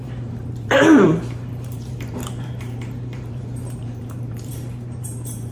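A brief vocal sound from one person about a second in, its pitch rising and falling. Then a steady low hum of room tone with a few faint clicks.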